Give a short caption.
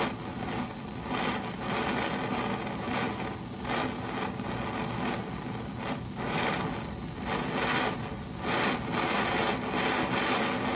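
Hand-held propane torch burning with a steady hiss, with irregular short rubbing and scraping strokes over it as a chisel is worked in and out of the flame.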